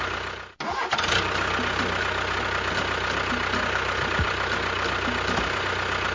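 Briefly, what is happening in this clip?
Tractor engine running steadily.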